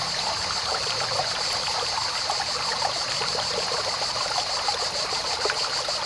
Unnamed Road, Piedralaves, Ávila, España - El fluir del Río Escorial o Garganta de Valdetejo
En un fin de semana de retiro en una finca cercana... fuimos a dar un paseito hasta un afluente del Río Tiétar; el Río Escorial o también llamado Garganta de Valdetejo. No había nadie y pude sentarme en unas rocas en medio del río a grabar. No es muy hondo y se podía escuchar el fluir del agua cristalina... Chicharras... Naturaleza... Agua... y yo :)
Castilla y León, España, 10 July